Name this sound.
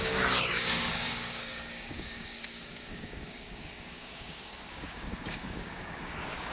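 vehicle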